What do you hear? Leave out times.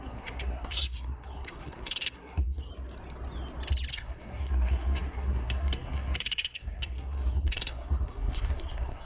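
Small songbirds chirping and calling repeatedly.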